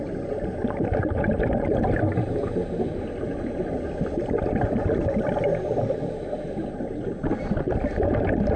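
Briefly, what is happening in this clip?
Scuba regulator exhaust bubbles heard underwater.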